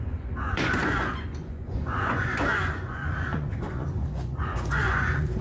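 Crow cawing several times, each harsh call lasting about half a second, with a sharp click about half a second in.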